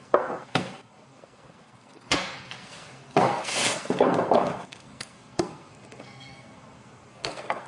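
A leather knife roll flapped open and slid across a wooden butcher-block table in a few swishes, with sharp knocks as an oyster knife is set down on the wood. Near the end, a quick run of clicks and knocks as oyster shells are handled on the table.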